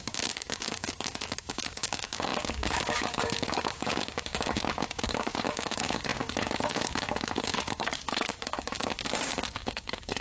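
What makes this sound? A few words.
popcorn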